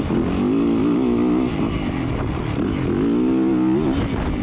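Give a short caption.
Yamaha 450 motocross bike's four-stroke single-cylinder engine, heard from on the bike, revving up and falling off again and again as the rider accelerates, shifts and brakes around the dirt track.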